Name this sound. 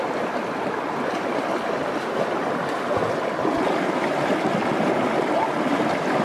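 flowing water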